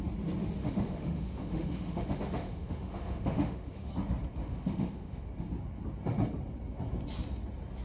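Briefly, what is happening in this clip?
Sanyo Electric Railway electric train running on the line, heard from inside the front of the car: a steady low rumble of wheels on rails, with occasional sharp clacks from rail joints and points.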